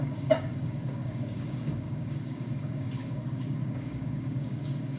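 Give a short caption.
Kitchen tap running into the sink as a cutting board and knife are rinsed, a steady rush with a few knocks and clinks of the board and knife.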